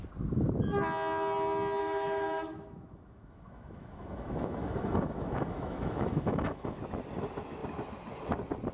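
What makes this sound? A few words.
diesel train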